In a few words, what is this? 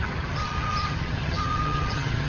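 reversing alarm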